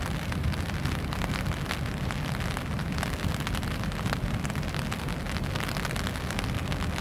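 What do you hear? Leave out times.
Wind buffeting the microphone: a steady low rumble.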